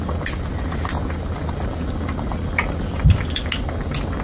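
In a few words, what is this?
soju bottle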